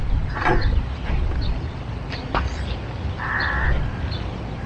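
A few short knocks and rustles in the first second, then one short harsh bird call about three and a half seconds in, over a low steady rumble.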